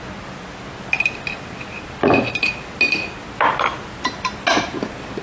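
A metal spoon clinking against a glass jar and a ceramic bowl while scooping pickled jalapeños, a string of sharp clinks, some with a short ring. Near the end comes the handling of the jar's metal screw-on lid as it is put back on.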